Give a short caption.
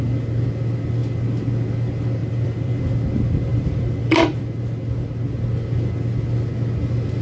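Steady low machine hum.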